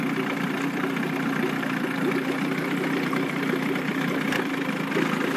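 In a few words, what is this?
outboard motor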